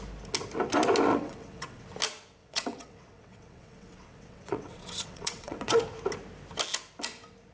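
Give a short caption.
Hands working a 1952 Belfoca folding rollfilm camera: a string of small sharp mechanical clicks and clatters from its metal fittings and lens shutter controls, with several louder clusters of knocks at intervals.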